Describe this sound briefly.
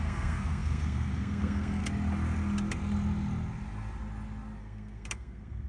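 Mazda 323 Lantis engine being cranked by its starter motor without catching; the tachometer stays at zero, a no-start.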